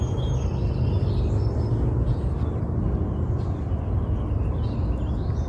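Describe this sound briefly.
Steady low outdoor rumble with faint, high bird chirps and peeps, in two spells.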